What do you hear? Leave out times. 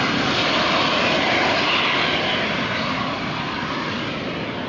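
Cessna Citation business jet's twin turbofans at takeoff power.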